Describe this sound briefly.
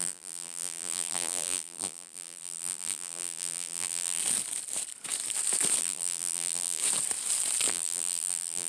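Packaging wrap being crinkled and torn open by hand: a long, irregular run of crackling and rustling as an item is unwrapped.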